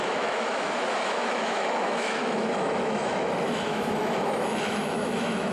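A Nagoya Municipal Subway 5050 series train running into an underground station platform: a loud, steady noise of wheels on rail and running gear as the cars pass close by.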